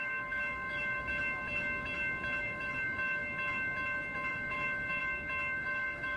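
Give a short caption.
Railroad grade-crossing warning bell ringing continuously while the crossing is activated, over a low rumble.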